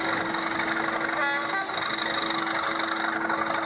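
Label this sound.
model locomotive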